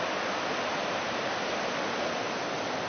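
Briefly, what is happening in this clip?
Ocean surf breaking on a beach: a steady rushing hiss of waves and foam.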